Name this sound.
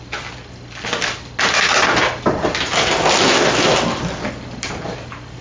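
packaging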